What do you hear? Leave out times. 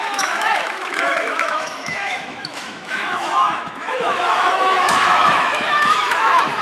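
Basketball bouncing on a gym floor under a noisy crowd of spectators shouting and cheering.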